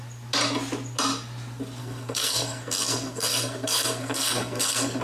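Ratchet wrench worked back and forth on a bolt holding the mower deck's belt cover, a rasping click run on each stroke, about two strokes a second, starting about two seconds in. Before that come two sharp clacks of the tool.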